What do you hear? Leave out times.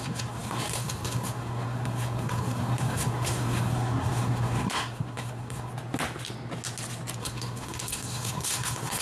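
Shiny plastic trading-card pack wrappers being torn open and crinkled, and cards riffled and handled, in bursts of crackling rustle with quieter pauses between them.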